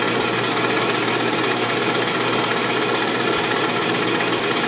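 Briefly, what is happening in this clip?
Film projector running, a steady, fast mechanical clatter of the film transport.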